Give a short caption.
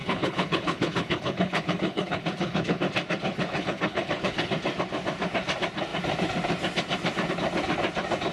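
Steam locomotive working hard past with a train of coaches: rapid, even exhaust beats.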